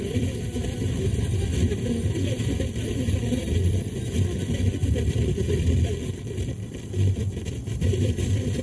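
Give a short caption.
Road and engine noise heard inside a car cruising at motorway speed: a steady low rumble that rises and falls slightly.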